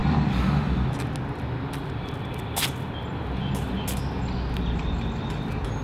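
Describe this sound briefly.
Steady low rumble of an idling engine.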